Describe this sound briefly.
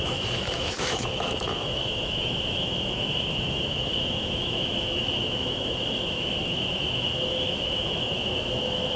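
Steady high-pitched chorus of distant calling animals, one unbroken drone at a single pitch.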